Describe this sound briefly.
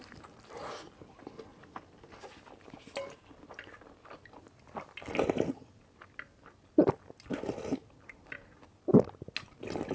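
A person biting into and chewing a crisp fried beef-filled flatbread. The bites give irregular crunches and crackles between quieter chewing.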